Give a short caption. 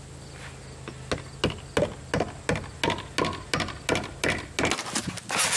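Scattered knocks and clatter of hard objects being handled.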